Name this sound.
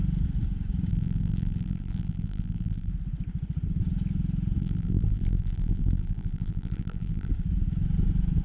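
motorcycle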